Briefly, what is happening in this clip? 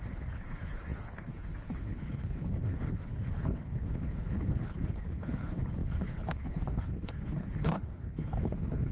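Wind buffeting the microphone of a mountain-bike-mounted action camera, over the rumble of knobbly tyres rolling on a dry, rocky dirt trail. Sharp knocks and rattles from the bike as it hits bumps and rocks, a few of them standing out.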